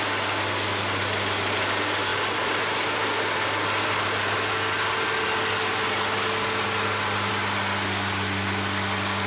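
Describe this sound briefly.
Kubota DC70 Plus rice combine harvester's diesel engine running steadily under load as it cuts and threshes lodged rice: a steady engine drone with a broad hiss of the working machinery over it.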